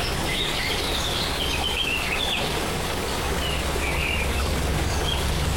This recording was made using a Zoom H4N. The recorder was positioned on the footbridge near the weir. The nature sounds were overlaid by a military helicopter passing overhead. This recording is part of a series of recordings that will be taken across the landscape, Devon Wildland, to highlight the soundscape that wildlife experience and highlight any potential soundscape barriers that may effect connectivity for wildlife.
England, United Kingdom, 3 May 2022